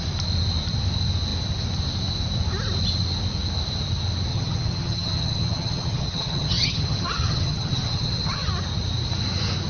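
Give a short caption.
Insects trilling steadily on one constant high note, with a few short falling chirps now and then.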